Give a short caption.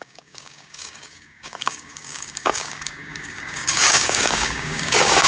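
Crunching, rustling footsteps over dry ground.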